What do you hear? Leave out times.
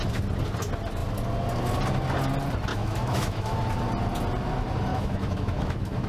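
Mitsubishi Lancer Evo rally car's turbocharged four-cylinder engine at full throttle, heard from inside the cabin, its pitch rising again and again as it revs up through the gears. Gravel rattles and pings against the underside throughout.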